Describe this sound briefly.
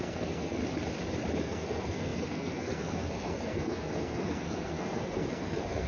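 Steady rushing of a small stream flowing over rocks, an even wash of water noise with no breaks.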